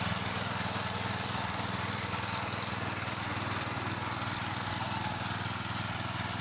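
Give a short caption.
Mini tiller's small air-cooled petrol engine running steadily under load as its rotating tines churn through hard, sticky soil.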